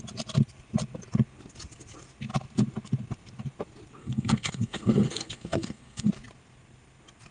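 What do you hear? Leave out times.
Plastic LEGO bricks and pieces clicking, tapping and rubbing as a small brick-built model is handled and its hinged top section lifted.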